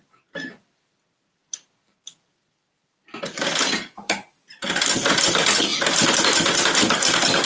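Manual sewing machine stitching a buttonhole: a few light clicks, then a short burst of rapid needle strokes about three seconds in, and a steady run of fast stitching from about four and a half seconds in. It is sewing a dense, bold row along the side of the buttonhole.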